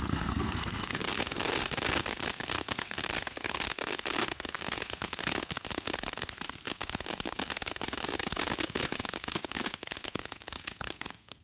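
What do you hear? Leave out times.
Ground fountain firework (Legend Fireworks Neon Fountain) spraying sparks with dense crackling.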